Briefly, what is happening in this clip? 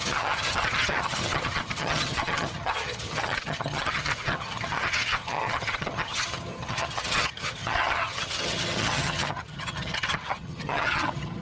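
Two cleavers chopping and crunching through spit-roasted pig with crisp crackling skin on a metal sheet pan: a dense, irregular run of crunches, cracks and knocks.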